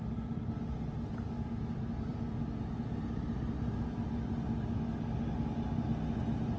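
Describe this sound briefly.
Massey Ferguson combine harvester's engine running as the machine drives toward the listener, growing steadily louder as it approaches.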